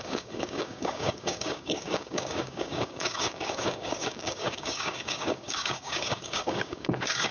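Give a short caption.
Close-miked crunching and chewing of spoonfuls of powdery frost ice: a dense, continuous run of crisp crackles and crunches as the frozen ice is bitten and broken down in the mouth.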